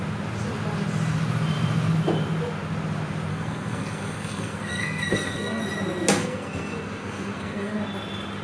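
Chess moves being made: a sharp click about six seconds in as a black piece is set down and the chess clock is pressed, then light knocks and another sharp click near the end as white moves, over a steady low hum.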